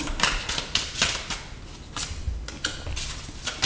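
Tarot cards being handled: drawn off the deck, slid and laid down on the table, giving faint, irregular card clicks and taps.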